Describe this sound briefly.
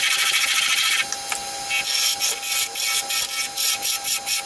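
Wood lathe running while a turning tool cuts the spinning wooden blank: a dense scraping hiss over the motor's steady whine.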